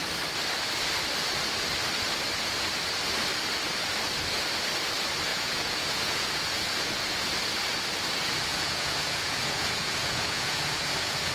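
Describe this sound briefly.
Steady, loud rush of a rainforest waterfall, an even unbroken roar of falling water with a bright high hiss on top.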